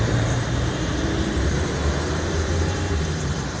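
Steady low hum of a car's engine and road noise, heard from inside the cabin.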